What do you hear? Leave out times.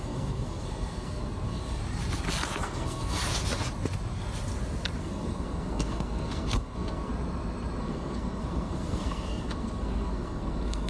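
Low steady rumble of idling truck and car engines, heard from inside a car.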